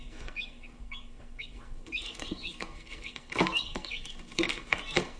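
Quail chicks peeping: a run of short, high calls that slide up and then level off, a few overlapping at a time, with a few short knocks in the second half.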